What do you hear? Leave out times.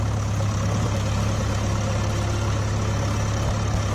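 An engine idling steadily.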